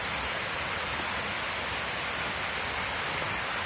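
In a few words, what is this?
insects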